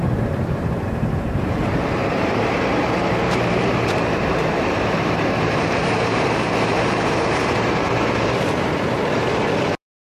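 Steady outdoor rushing noise with a faint low hum under it, cutting off abruptly near the end.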